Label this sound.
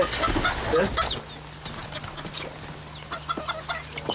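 chicken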